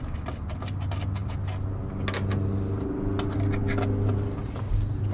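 Light metallic clicks and clinks of hand tools and fittings being handled, scattered irregularly over a steady low hum.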